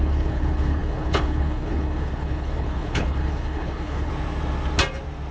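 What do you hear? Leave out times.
Vulcan rotator tow truck's diesel engine running under load while its hydraulic underlift extends.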